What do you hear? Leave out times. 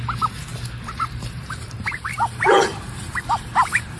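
Young ducks calling in a run of short quacks and peeps.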